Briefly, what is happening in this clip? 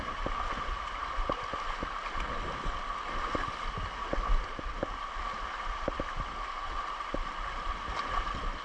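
Wading through a shallow, muddy river: water splashing and sloshing in many short irregular strokes over the steady rush of the stream, with wind buffeting the microphone.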